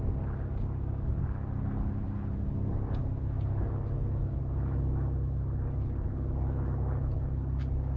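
Car driving along: a steady, loud, low rumble of engine, road and tyre noise, with a few faint clicks.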